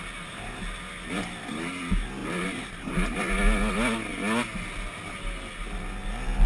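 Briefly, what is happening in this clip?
Dirt bike engine heard from on the bike while riding, revving up and dropping back over and over as the throttle is worked through the gears.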